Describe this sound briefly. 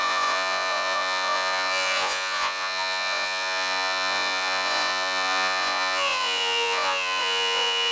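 Log splitter working a log.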